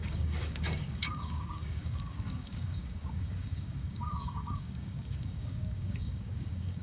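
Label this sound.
chicken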